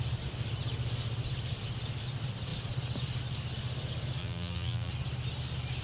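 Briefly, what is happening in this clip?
Many small birds hidden in a tree chirping densely and without pause.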